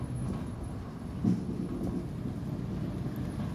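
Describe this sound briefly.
City bus running, heard from inside the cabin: a steady low engine hum with road noise, its pitch holding and shifting as it drives.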